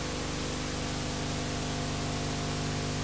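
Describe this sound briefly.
Steady electrical hum with a constant hiss, the background noise of a silent home-movie transfer; no other sound.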